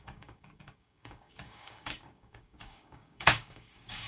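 Paper trimmer's blade slid along its track, cutting through folded cardstock with a short swish near the end, after light clicks and rustles of the card being lined up under the rail, and a sharper click about three and a half seconds in.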